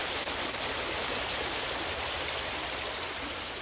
Dunmurry, Lisburn, Reino Unido - Dunmurry water stream
A little water stream running down close by Dunmurry Industrial State
County Antrim, UK, 17 March